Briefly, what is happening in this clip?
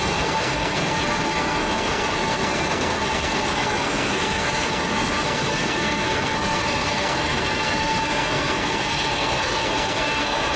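Empty steel coal hopper cars rolling steadily past: a constant rumble of wheels on rail, with a steady high ringing whine held over it.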